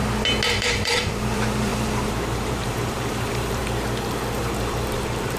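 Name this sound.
food chopper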